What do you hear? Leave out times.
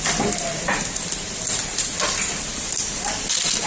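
Scattered light clicks and knocks at irregular intervals as dry-roasted whole spices and dried red chillies are handled and de-stalked by hand, ready for grinding on a stone slab.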